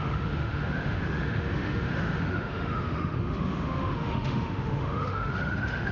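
Hearse siren wailing, its pitch rising over about two seconds and falling slowly over about three, then rising again near the end, over a steady low engine rumble.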